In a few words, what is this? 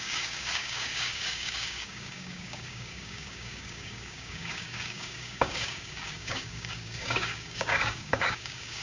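frying pan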